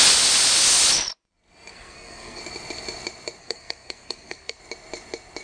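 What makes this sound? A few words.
rocket igniter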